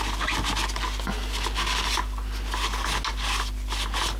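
A cloth rubbing and wiping over the plastic cyclone housing of a Dyson V7 stick vacuum, with scratchy rustling and small plastic clicks and taps as it is handled. A sharper click comes about three seconds in and another at the very end.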